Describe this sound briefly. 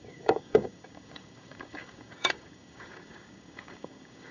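Scattered clicks and knocks of a kayak's pedal drive and fittings being handled, irregular and unevenly spaced.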